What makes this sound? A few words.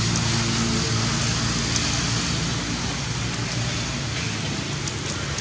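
engine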